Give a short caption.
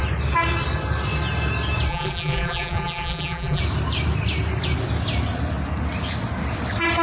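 A steady low rumble with a run of faint high ticks.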